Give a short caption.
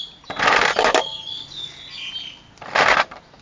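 Hands raking through dry rice husks to pick out quail eggs.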